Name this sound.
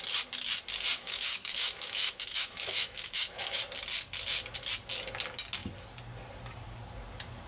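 ratchet wrench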